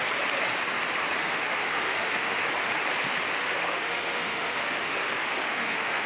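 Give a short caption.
Shallow rocky river rushing over stones, a steady, even rush of water.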